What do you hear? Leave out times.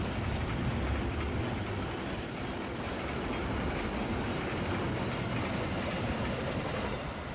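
Container freight train wagons rolling past close by, the wheels clattering over the rail joints, with brief high wheel squeals on the curve a couple of times.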